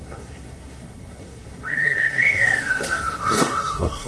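A person whistling one drawn-out note that starts about two seconds in, rises, then slowly falls in pitch. A light click comes near the end.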